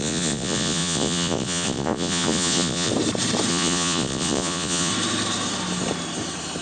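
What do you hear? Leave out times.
H&S-tuned 6.4 Powerstroke diesel V8 in a 2008 Ford F-350 with a 4-inch exhaust, pulling a bass boat on its trailer up a launch ramp.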